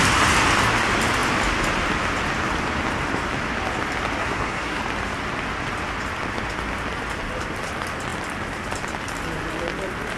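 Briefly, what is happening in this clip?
Rain falling on a city street, with cars passing on the wet road.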